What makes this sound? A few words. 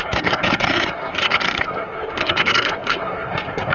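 hand saw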